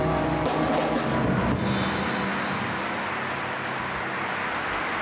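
A jazz quartet's closing chord on piano, bass and drums ringing and breaking off in the first second or two, then audience applause, steady clapping for the rest.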